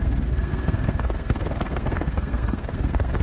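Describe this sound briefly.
Helicopter flying with its doors off: a steady rotor and engine drone mixed with wind.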